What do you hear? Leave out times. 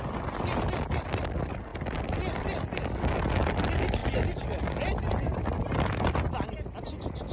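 Heavy wind buffeting the microphone over the engine of a Toyota Land Cruiser Prado crawling in four-wheel drive over a mound of sand and rock.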